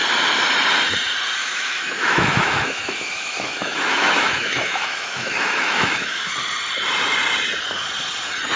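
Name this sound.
footsteps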